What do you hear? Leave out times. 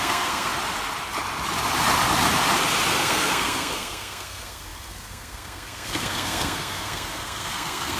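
Small waves breaking and washing up a sandy beach.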